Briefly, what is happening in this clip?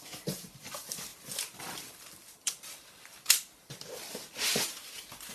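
Cardboard box being unpacked by hand: irregular scrapes, taps and crinkles of cardboard flaps and packing.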